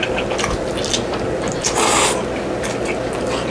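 Close-up mouth sounds of chewing a mouthful of cheesy spaghetti with meat sauce: soft wet smacks and clicks, with one short louder noisy burst a little past halfway.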